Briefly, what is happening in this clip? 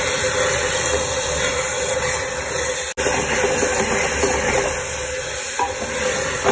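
Onion-tomato masala sizzling steadily in oil in an open aluminium pressure cooker, roasting on a medium flame. A steel spatula stirs it and scrapes the pot.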